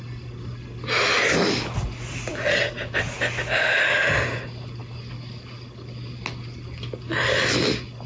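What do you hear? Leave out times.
A woman's breathy gasps and sighs, overcome with emotion close to tears.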